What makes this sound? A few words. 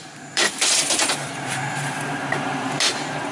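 knocking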